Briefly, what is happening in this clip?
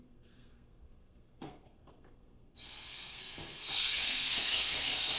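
Cordless drill driving a mounting screw through a wooden wall plate, with light handling clicks first.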